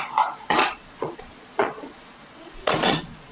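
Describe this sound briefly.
Wooden spoon knocking and scraping against a ceramic baking dish as butter is tapped off it: a string of irregular knocks.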